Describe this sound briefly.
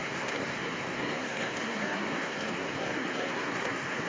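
Heavy rain falling steadily and splashing on rock and ground. It eases slightly late on.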